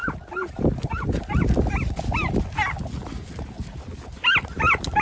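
A dog yipping faintly: a quick run of short, high yips, each rising then falling in pitch, two or three a second, then a second short run near the end.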